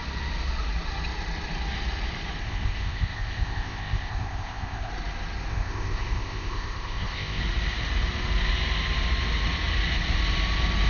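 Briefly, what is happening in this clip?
Go-kart engine running continuously, its pitch slowly rising and falling with the revs.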